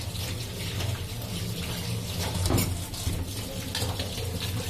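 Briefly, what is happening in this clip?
Tap water running into a stainless steel sink as dishes are rinsed by hand, the stream splashing off bowls.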